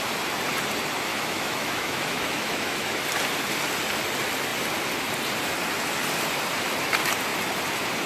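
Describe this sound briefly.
The Tiber's fast, churning white water rushing against a stone embankment: a steady rushing noise.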